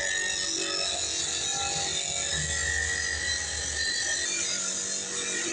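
Abrasive cut-off disc on an electric motor grinding into the metal end fitting of a hydraulic hose: a loud, steady, high-pitched grinding hiss with a thin ringing tone, easing off near the end.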